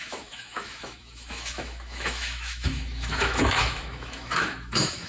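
A closet door being handled and shut: a series of knocks and bumps, the loudest clustered around the middle, over a low rumble of the phone being moved.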